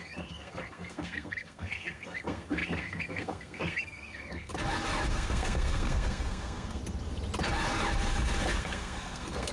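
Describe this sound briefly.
Goslings peeping in a brooder: many short, high calls that rise and fall, with small scattered clicks and scratches.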